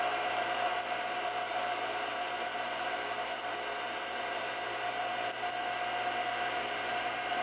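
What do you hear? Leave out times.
Perforated-basket oil centrifuge running at full speed, its electric motor spinning the aluminium bowl: a steady whir with a constant whine held at one pitch.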